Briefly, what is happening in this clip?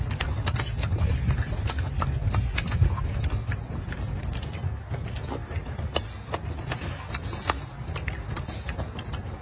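Golden snub-nosed monkey eating an orange up close: irregular crackling clicks of the peel tearing and the fruit being chewed, over a steady low rumble.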